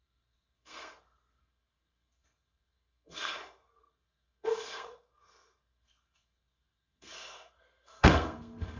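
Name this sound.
breathing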